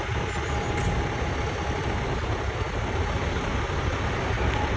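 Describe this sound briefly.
Dump truck's diesel engine running steadily as it unloads logs, a low even rumble.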